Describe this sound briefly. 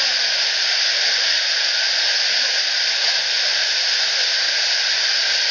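Waterfall and the rocky stream below it rushing: a steady, unchanging hiss of falling water with little low end.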